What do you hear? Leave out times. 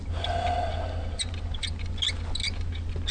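Scattered metal clicks and clinks of a socket wrench working the lug nuts off a side-by-side's wheel, over a steady low hum.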